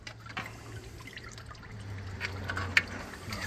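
Diesel fuel splashing and dripping in a tractor's hydraulic sump as it is rinsed out by hand, with scattered small knocks over a low steady hum.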